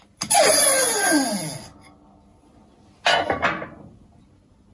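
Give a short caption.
Steel clicks and clanks from a hydraulic bench press as the pulley is pressed onto a classic-car water pump: a few short sharp clicks.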